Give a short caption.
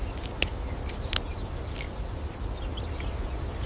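Outdoor savanna ambience.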